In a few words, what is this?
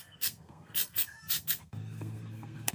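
workshop tools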